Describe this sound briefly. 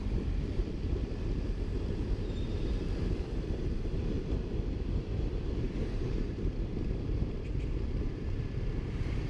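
Steady wind rush on the microphone of a moving motor scooter, with the scooter's small engine and passing motorcycles and cars in city traffic under it.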